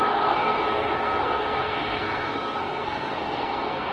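Boeing 737 MAX 10's CFM LEAP-1B turbofan engines running at taxi power: a steady jet rush with a thin high whine that weakens about halfway through.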